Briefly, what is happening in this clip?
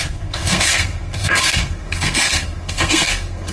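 Kitchen knife cutting a leek on a cutting board: a long series of single sharp knocks of the blade on the board.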